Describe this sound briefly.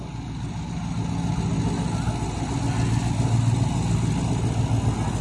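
Alsthom diesel-electric locomotive's engine running with a steady low drone, growing louder as the train approaches.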